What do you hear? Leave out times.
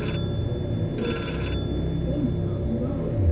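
An old rotary desk telephone's bell ringing in a double-ring cadence.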